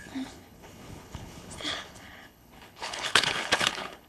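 Paper bag crinkling and rustling loudly in the last second, after a stretch of faint, scattered small sounds.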